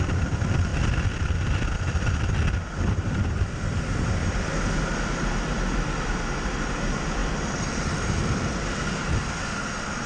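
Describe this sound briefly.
Aircraft engine and propeller running with the slipstream rushing past the open jump door, heard from inside the cabin.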